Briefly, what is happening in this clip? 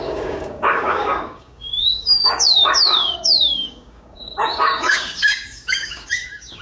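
Rufous-collared sparrow (tico-tico) singing, its phrase of high, sliding, falling whistles repeated several times. A dog barks in the background.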